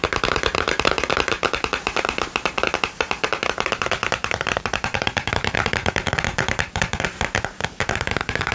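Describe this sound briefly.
Fast finger tapping on a phone case held right at the microphone: a dense, unbroken stream of small clicks.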